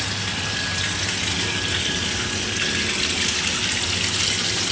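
Steady rush of falling water splashing, growing a little louder about three seconds in.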